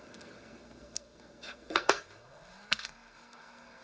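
Small fine-pointed fly-tying scissors snipping stray hackle fibers on a tied fly: several short, sharp snips, the loudest a quick pair about two seconds in and another pair about three seconds in.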